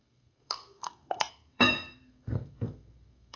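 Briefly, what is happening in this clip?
Electric hand mixer beating a cream-cheese filling in a glass bowl.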